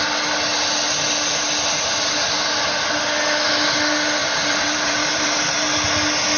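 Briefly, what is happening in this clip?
Twin spindles of a double-head CNC router running steadily while routing grooves into a wood panel: even machine noise with a steady hum under it.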